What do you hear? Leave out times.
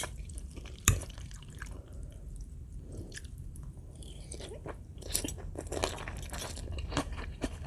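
Close-up eating sounds: chewing and crunching through mouthfuls of khanom jeen rice noodles in curry with raw bean sprouts and greens, with scattered sharp clicks of a metal fork and spoon against ceramic bowls.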